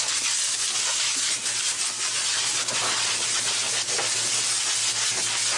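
Compressed-air blow gun hissing steadily as it blows caked dust out of a clogged pleated canister filter, the hiss flickering a little as the nozzle moves over the pleats.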